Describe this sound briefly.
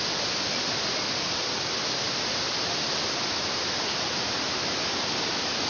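Waterfall cascades rushing.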